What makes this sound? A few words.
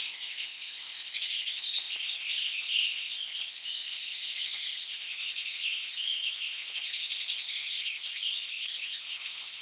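whistling duck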